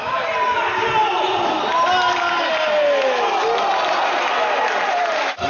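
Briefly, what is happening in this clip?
Futsal play on an indoor wooden court: many short rubber-shoe squeaks sliding up and down in pitch as players turn and stop, with sharp ball kicks and players' shouts.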